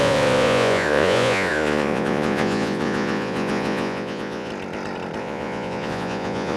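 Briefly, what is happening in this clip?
Husqvarna Rancher 455 two-stroke chainsaw cutting tree limbs, its engine revving up sharply and dropping back several times, with a lower steady running in between.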